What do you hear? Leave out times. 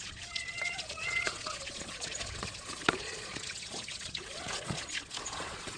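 Water pouring steadily over chopped turnips and carrots in a steel colander as hands rub and rinse the pieces.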